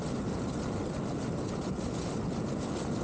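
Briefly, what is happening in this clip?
Outboard motor of an Avon Searider RIB running at speed, with water rushing and spraying off the hull, at a steady level.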